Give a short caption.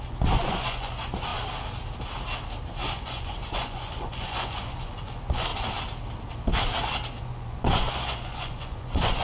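Bodies bouncing and landing on a trampoline mat: a dozen or so irregular thumps.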